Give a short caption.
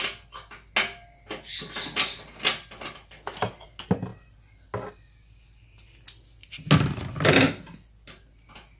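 Hand ratchet and socket clicking, with metal tools clinking and knocking against engine and exhaust parts, while working at a stubborn 13 mm fastener on the downpipe. Irregular clicks and short runs of clicking, with a few heavier knocks.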